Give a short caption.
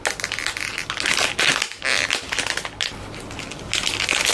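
Plastic gummy-candy packet and the small black plastic keychain pouch inside it crinkling and tearing as they are opened by hand.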